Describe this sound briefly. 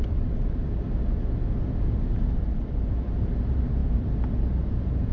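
A Suzuki Hustler being driven at steady road speed, a constant low rumble of engine and tyre noise heard from inside the cabin.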